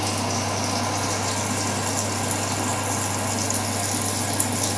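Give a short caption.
Electric hair dryer running steadily: a continuous rush of blown air over a low motor hum.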